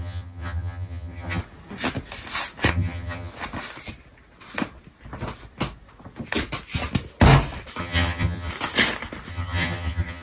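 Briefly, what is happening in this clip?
Hands working bread dough on a wooden board: soft rustles, pats and taps throughout.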